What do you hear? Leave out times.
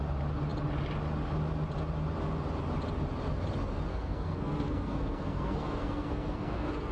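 Car engine and road noise heard from inside the cabin while driving, a steady low hum whose pitch shifts now and then with engine speed.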